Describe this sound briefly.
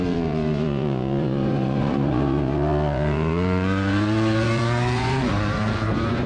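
Ducati Panigale V4 R superbike's 998 cc V4 engine at speed on track: the revs fall steadily into a corner, rise again as the bike drives out.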